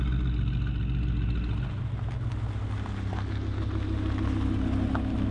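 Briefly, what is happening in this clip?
Mercedes-AMG GT R's twin-turbo 4.0-litre V8 breathing through a decatted Fi exhaust, revved in quick repeated blips that rise and fall.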